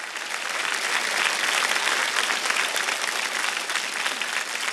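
Studio audience applauding, swelling over the first second and then holding steady.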